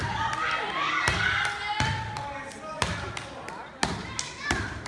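Stepping: boot stomps and body slaps or claps from a solo stepper on a wooden stage, sharp single beats about every half-second to a second. Audience voices call out over the beats.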